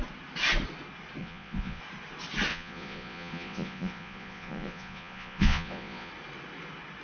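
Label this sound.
paintbrush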